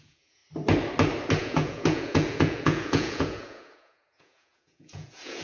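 A quick run of about a dozen sharp knocks, roughly four a second, on ceramic wall tile as the tiles are tapped and pressed into place in mastic; a short scrape follows near the end.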